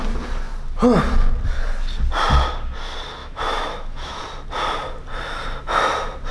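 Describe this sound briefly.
A man breathing hard after a heavy set of pendulum squats.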